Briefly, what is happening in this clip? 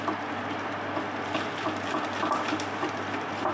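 Kitchen utensils knocking and clinking against a bowl during batter preparation. The clinks are scattered.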